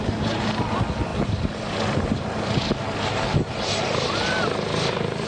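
Search-and-rescue helicopter hovering low: a steady low drone of engine and rotor under a rushing noise that swells and fades about every half second.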